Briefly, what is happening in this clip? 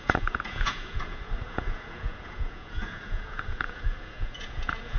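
Indistinct chatter of nearby shoppers.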